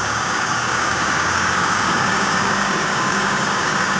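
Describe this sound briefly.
Generator set's engine starting on its commissioning run.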